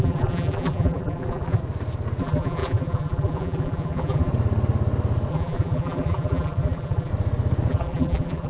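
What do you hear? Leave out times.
Honda ATV engine running steadily at trail speed, heard from on board the machine.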